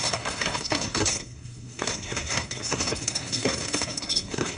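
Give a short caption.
Broken ceramic tile pieces clinking and rattling against each other as a gloved hand rakes and sorts through them in a tub: a dense, uneven run of small clatters with a few short pauses.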